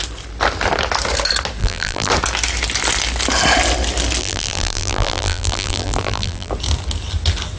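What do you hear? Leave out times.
Clear plastic bag crinkling and rustling as termite bait material is handled.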